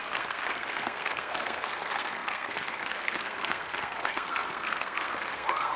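Audience applauding steadily, with a couple of cheering shouts in the last couple of seconds.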